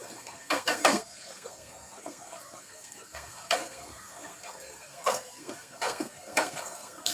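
Metal spoon clicking and scraping against a plate as someone eats, about ten short sharp clinks at irregular intervals, with a cluster of three around half a second in, over quiet room tone.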